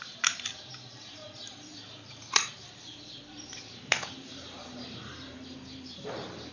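Sharp metal clicks and clinks from a Chinese B2 spring air rifle's compression tube and parts being worked with pliers to take the piston out; three loud clicks about a second, two and a half and four seconds in.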